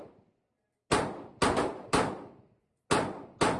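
Omni Maxx AR-15 pistol firing single shots: one, then three about half a second apart, then two more, each with a ringing tail.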